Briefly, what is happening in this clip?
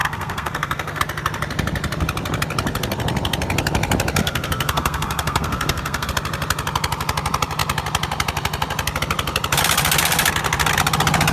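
Single-cylinder diesel engine of a two-wheel paddy tractor running steadily.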